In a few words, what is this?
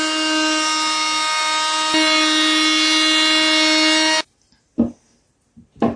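multi-tool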